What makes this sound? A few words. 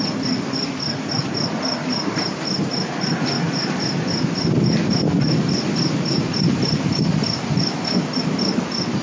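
cricket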